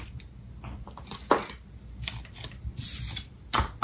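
Tarot cards and their box being handled as a card is drawn: scattered faint taps, clicks and rustles, the sharpest near the end.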